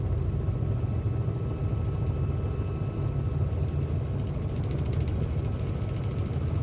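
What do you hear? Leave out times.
Helicopter in flight heard from inside the cabin: a loud, steady rotor and engine drone with a constant high whine over it.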